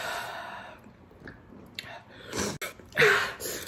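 Breathy sounds from a person: a long exhale in the first second, then a short, sharp, sneeze-like huff about three seconds in.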